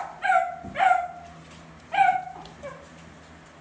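Basset hound puppies barking at a rabbit: four short, high-pitched barks in the first two and a half seconds, then a weaker one near the three-second mark.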